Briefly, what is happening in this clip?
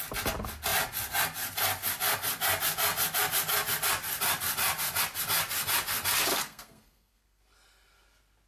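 Handsaw cutting through a Huon Pine bed-frame rail with quick back-and-forth strokes.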